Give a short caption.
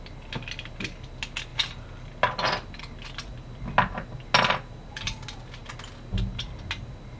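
Plastic Rubik's Cube pieces clicking and clattering as the cube is twisted and pulled apart by hand, with loose cubies knocking onto a wooden table. The clicks come irregularly, one or two at a time.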